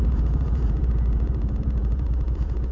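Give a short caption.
Motorcycle engine running while riding, its note sinking slowly.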